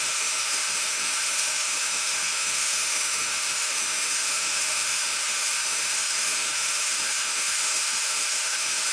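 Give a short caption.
A steady, even hiss of noise, mostly high-pitched, that holds at the same level throughout.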